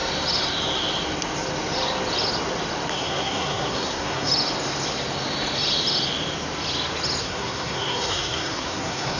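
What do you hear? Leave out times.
Small birds chirping and singing outdoors.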